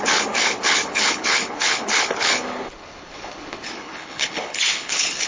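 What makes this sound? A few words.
rubbing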